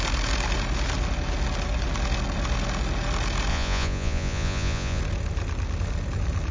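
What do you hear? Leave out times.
Willys Jeep's four-cylinder side-valve Go Devil engine running steadily as the Jeep drives slowly along a rough dirt track, heard from on board, with a heavy low rumble.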